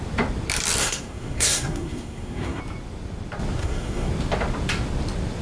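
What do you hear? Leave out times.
Scattered metallic clicks and clinks of a hand tool, bolts and T-nuts as a linear rail's rod and aluminum mount are bolted together on aluminum extrusion.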